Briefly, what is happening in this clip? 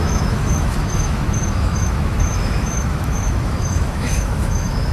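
Crickets chirping in a steady, even pulse over the low rumble of a CSX freight train's cars rolling past.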